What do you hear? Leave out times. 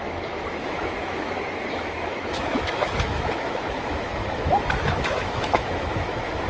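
Steady running water, like a small stream, with a few short, sharp clicks scattered through it.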